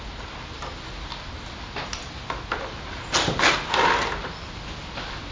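Hose and plastic bucket being handled: a few light knocks, then a louder burst of handling noise about three and a half seconds in.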